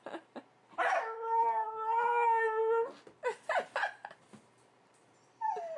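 Husky puppy yipping and howling in protest, wanting out of its crate. There are a few short yips, then a long, steady howl starting a little under a second in, more short yips, and a shorter howl near the end that steps down in pitch.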